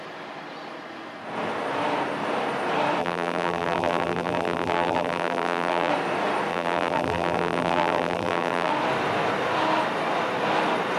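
Heavy workshop machinery running with a steady, dense mechanical noise that gets louder about one and a half seconds in.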